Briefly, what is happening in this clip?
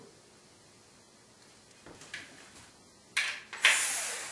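Handling noises from wooden loveseat parts.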